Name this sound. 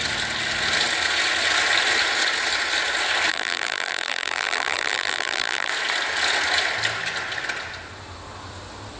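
applause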